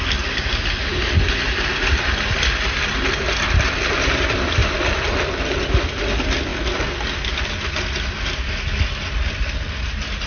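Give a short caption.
Tomy battery-powered plastic toy trains running on plastic track: the small motors and gears whirring and the wheels clattering along the track.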